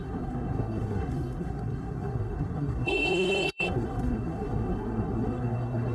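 Steady road and engine noise of a moving car, with a car horn sounding once for under a second a little over two and a half seconds in, cut off sharply.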